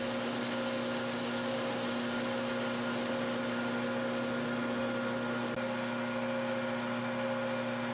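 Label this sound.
lathe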